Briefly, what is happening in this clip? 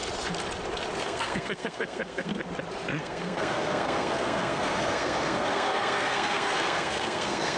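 Steady rush of river rapids, with a Streamline RC Thrasher jet boat running across the current; its battery-powered water-jet drive gives a faint whine under the water noise.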